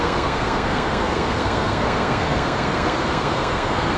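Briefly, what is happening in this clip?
Steady outdoor background rush.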